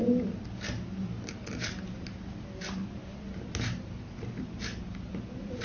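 Sharp, irregular light clicks and taps of 3D-printed PLA plastic parts being handled and pressed together on a toy wheel assembly, about ten in all, over a low steady hum. A brief low bird call is heard at the very start.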